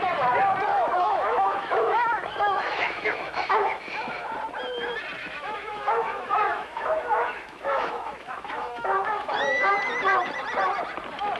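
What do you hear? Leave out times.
Horses neighing and hooves clattering amid several men shouting over one another.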